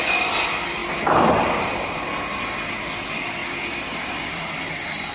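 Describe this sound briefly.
Six-blade multi-rip panel sizing saw cutting a board lengthwise on its roller feed.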